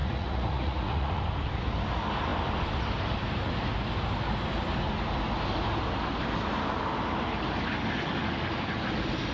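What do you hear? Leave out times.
Diesel freight locomotive running under load as it slowly approaches at the head of a train.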